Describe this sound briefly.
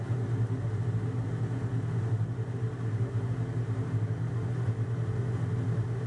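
Steady low mechanical hum of a ventilation fan running, unchanging throughout.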